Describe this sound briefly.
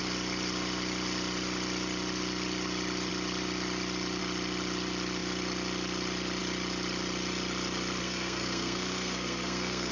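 Timber Harvester bandsaw mill's engine running at a steady, unchanging speed.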